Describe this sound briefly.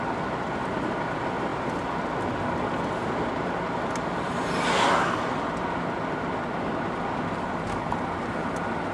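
Steady road and engine noise inside a moving car.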